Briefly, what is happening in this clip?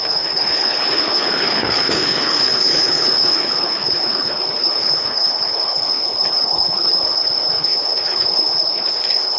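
Night insects, likely crickets, trilling in one steady high-pitched tone.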